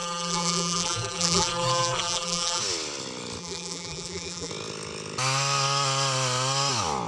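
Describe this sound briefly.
Small petrol engine of a pole saw (long-reach tree cutter) running at high revs as it cuts branches overhead.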